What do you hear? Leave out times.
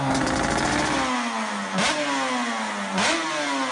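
Suter MMX 500 two-stroke V4 racing engine revved hard in a long series of quick blips, each one a sharp rise in pitch falling back.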